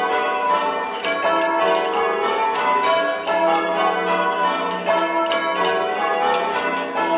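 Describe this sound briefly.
A ring of six church bells being rung in changes, with the tenor at about 13 cwt sounding E and the back five cast by Joseph Hatch in 1605. They are heard from the ringing chamber beneath the bells. The strokes follow one another in a steady, continuous run.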